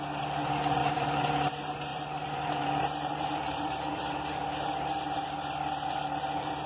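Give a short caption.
Air compressor running steadily with a low hum while a paint spray gun hisses.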